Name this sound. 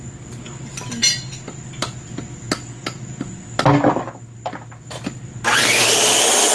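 circular saw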